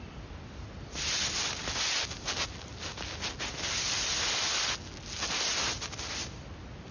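Cat grooming itself close to the microphone: rasping, rustling noise of tongue on fur in three bursts of about a second each.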